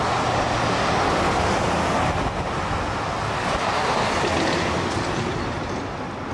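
Loud, steady rushing noise of street traffic as a pickup truck pulls up and stops close by, with no distinct engine note or impacts standing out.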